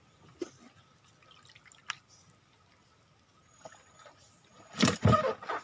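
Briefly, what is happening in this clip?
Paddle strokes in the water as a small sampan is paddled along.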